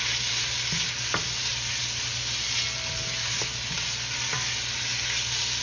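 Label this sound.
frying meat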